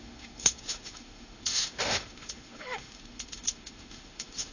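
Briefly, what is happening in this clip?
Steel rail sections of a Genie belt-drive garage door opener clicking and clanking again and again as they are handled and fitted together. A faint steady hum runs underneath.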